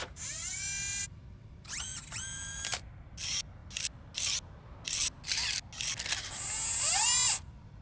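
Small electric motors whirring in a string of short stop-start runs, the pitch sliding as each one spins up or down, with a longer rising whir near the end.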